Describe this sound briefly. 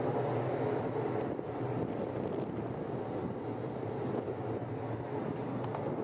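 Steady low drone of the M/V Hyak's machinery on the ferry underway.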